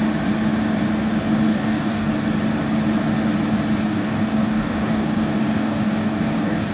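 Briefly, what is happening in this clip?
Light rail vehicle standing at its terminus with its onboard equipment running, a steady hum with one strong low tone and fainter higher tones, unchanging throughout.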